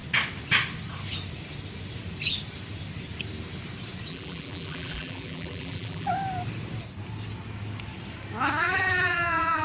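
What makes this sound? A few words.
cat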